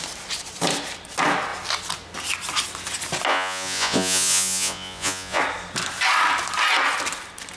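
Sticker sheets and a card-backed kit being handled on a wooden tabletop: several sharp taps as they are set down or knocked against the wood, and papery swishes as they are slid and gathered up, the loudest swish a little before the end.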